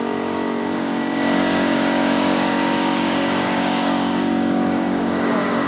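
Several 600 cc sport motorcycle engines running together on the starting grid, a steady multi-toned drone that grows louder about a second in.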